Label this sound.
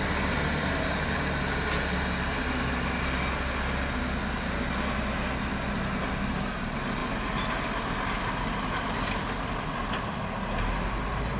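heavy machinery engine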